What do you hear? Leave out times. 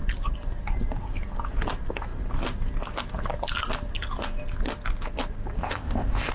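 Fresh whole strawberries being bitten and chewed close to a clip-on microphone: a dense run of small, sharp bite and mouth clicks.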